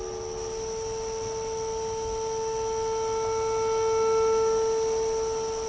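Clarinet holding one long, soft note that swells to its loudest about two-thirds of the way through and then fades, ending just at the close; a lower note overlaps it at the start and drops away about half a second in.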